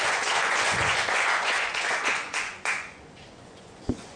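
Congregation applauding, the clapping thinning out to a few last scattered claps about two to three seconds in and then stopping. A single sharp knock near the end.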